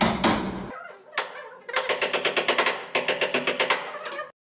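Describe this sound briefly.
Claw hammer nailing a red board onto a pine cabinet frame.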